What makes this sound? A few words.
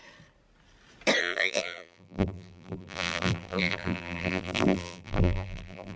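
cough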